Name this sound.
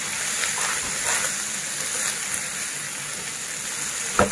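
frying rice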